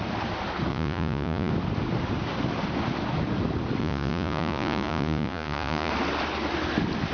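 Steady rush of water along a motoring sailboat's bow, with wind buffeting the microphone.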